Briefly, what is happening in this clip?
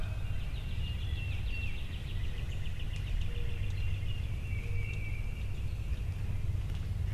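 Eastern wild turkeys gobbling, several rapid rattling calls repeated through the stretch, over a steady low rumble.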